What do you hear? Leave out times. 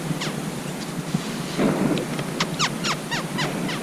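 A small animal's chirping calls.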